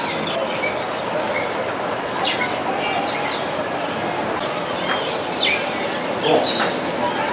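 Several birds chirping and calling at intervals, short quick notes, some sweeping downward, over a steady background hiss.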